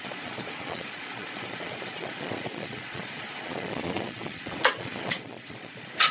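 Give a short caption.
Steady workshop background rumble.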